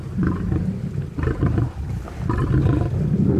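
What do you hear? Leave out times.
A pride of lions growling almost continuously as they feed on a zebra carcass, in many short, rough pulses.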